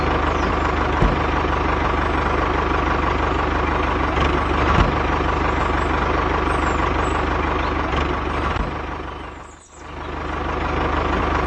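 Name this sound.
tractor engine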